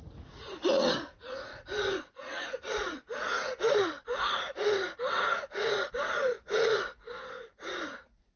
Fast Breathing
Part of Screaming/Vocal horror pack. Might be useful for a horror game of some sort, or for after a running scene.